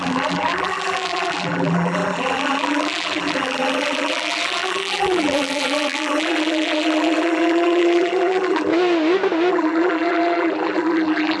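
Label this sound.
race car engine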